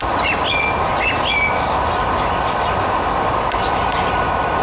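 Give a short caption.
Small songbirds chirping and calling on and off, several short calls at a time, over a steady faint background hiss of outdoor ambience.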